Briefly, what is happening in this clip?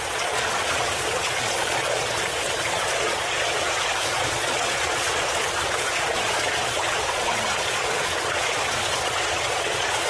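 Running water of a stream, a steady even rush with small splashing flickers and no change throughout, used as the sound bed of a subliminal audio program.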